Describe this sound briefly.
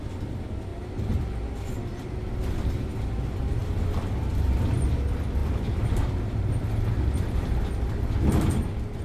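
Scania OmniLink city bus heard from the driver's seat while driving: a steady low engine and road rumble whose engine note slowly rises and falls as the bus speeds up and eases off, with a few sharp knocks and rattles from the cabin.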